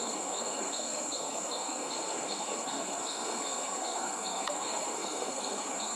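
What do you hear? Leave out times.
Forest ambience of insects: a steady high-pitched buzz with a rapid, evenly repeated chirping over a constant background hiss.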